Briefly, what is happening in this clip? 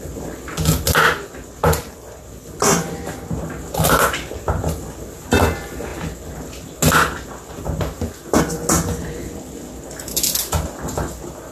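Kitchen knife cutting through crisp celery stalks on a wooden cutting board: about a dozen sharp crunches and knocks of the blade against the board, irregularly spaced.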